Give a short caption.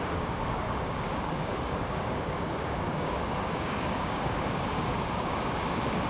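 Steady wash of breaking ocean surf, with wind noise on the microphone.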